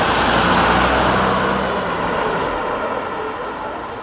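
A motor vehicle driving past, its engine and road noise swelling over the first second and fading away toward the end.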